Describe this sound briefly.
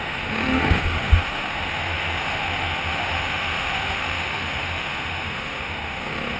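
Off-road motorcycle running at speed on a dirt trail, heard under heavy wind rush over a helmet-mounted camera, its engine pitch rising a few times as it is throttled up. A few sharp knocks cut through.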